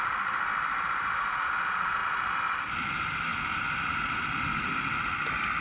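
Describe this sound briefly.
Steady whine of small electric motors and gearing in RC construction models: the Kubota U17 mini excavator's track drives and hydraulic pump working as it is driven onto a model flatbed truck.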